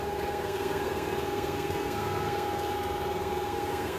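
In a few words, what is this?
air compressor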